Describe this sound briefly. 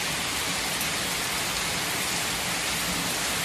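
Heavy rain pouring down on asphalt and parked cars: a dense, steady hiss that never lets up.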